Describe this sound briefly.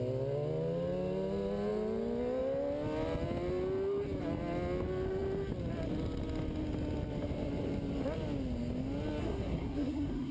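Inline-four sport bike engine heard from the rider's seat.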